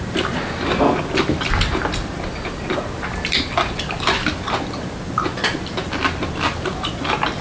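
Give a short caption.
Close-up eating of boiled clams: chewing, with frequent irregular sharp clicks of chopsticks, a spoon and clam shells against glass and ceramic bowls.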